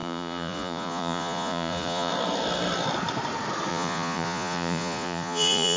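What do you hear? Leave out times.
Passing train: a steady rumble that slowly grows louder.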